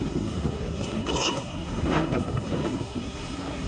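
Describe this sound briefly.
Sped-up recording of a bicycle rolling along a paved trail.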